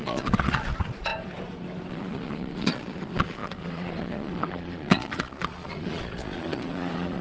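A truck engine runs steadily with a low hum under the climb, and gloved hands and boots knock and clack on the aerial ladder's rungs, one knock about four and a half seconds in standing out as the loudest. Turnout gear rustles with each move.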